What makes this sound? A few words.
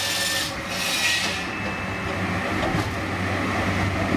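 log saw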